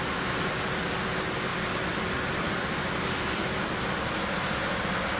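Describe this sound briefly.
Airport crash tender's diesel engine idling steadily with an even low throb.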